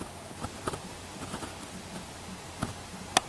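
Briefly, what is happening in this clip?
A ringtail (cacomixtle) moving and feeding in a fig tree: scattered faint clicks and rustles of branches and leaves.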